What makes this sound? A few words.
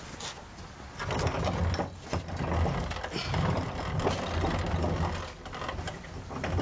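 power driver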